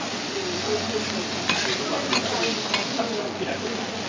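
Fried noodles, cabbage and meat sizzling on a hot iron teppan griddle. Metal spatulas clink and scrape against the plate a few times as the food is lifted and piled onto the batter crepe.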